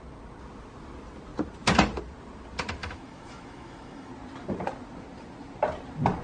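Short knocks and clunks from a refrigerator door and a plastic food container being handled, about six in all, the loudest about one and a half seconds in.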